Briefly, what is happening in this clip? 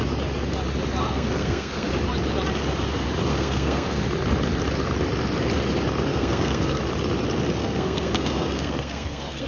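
Steady low rumble of street traffic mixed with wind on the microphone, with faint voices now and then.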